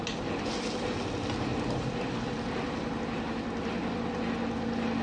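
A wooden spoon stirring chicken in sauce in a wok, with a sharp tap of the spoon about a third of a second in, over a steady humming drone.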